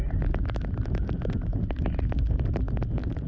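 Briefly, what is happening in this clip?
Wind rumble on the microphone of a Bajaj Dominar 400 motorcycle cruising steadily in fourth gear in rain, with many quick irregular ticks of raindrops striking the camera.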